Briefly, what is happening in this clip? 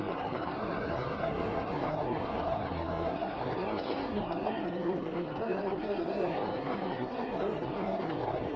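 Iveco 480 city bus under way, heard from inside the passenger cabin: the diesel engine and ZF automatic gearbox run under steady road and body noise.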